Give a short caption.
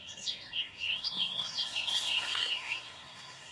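Songbirds singing in an early-morning chorus.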